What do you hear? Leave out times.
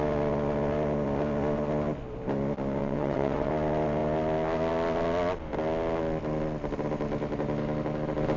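Dirt bike engine under hard acceleration, loud and close.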